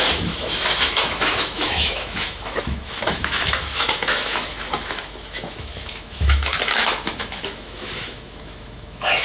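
A person's footsteps and a mameshiba's paws pattering on the floor, with light rustling as a treat package is handled. There is a single louder knock about seven seconds in.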